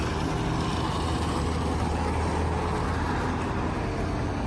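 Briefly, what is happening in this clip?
An engine running with a steady low rumble.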